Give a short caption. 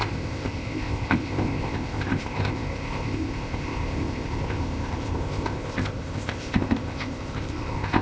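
JCB 3DX backhoe loader's diesel engine running steadily as the backhoe arm works, with scattered sharp knocks as the bucket bites into a stump and lifts a log.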